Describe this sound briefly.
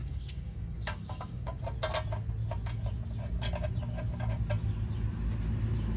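Hand-tool assembly on a small engine: scattered clicks and clinks of bolts, wrenches and a nut driver, and the plastic blower housing knocking as it is fitted and its bolts are started by hand.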